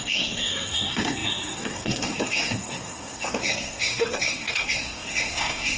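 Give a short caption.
Birds chirping against a run of kitchen handling sounds.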